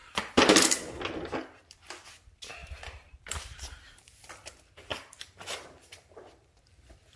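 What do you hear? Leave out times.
Footsteps on interlocking plastic garage floor tiles and handling noise, scattered knocks and clicks.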